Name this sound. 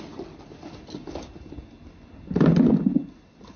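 plastic jar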